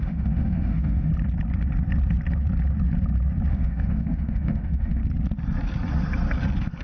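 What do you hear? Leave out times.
Wind rushing over the mic of a helmet- or bar-mounted camera on a mountain bike riding fast down dirt singletrack, with knobby tyres rolling on the trail and scattered clicks and knocks as the bike goes over bumps.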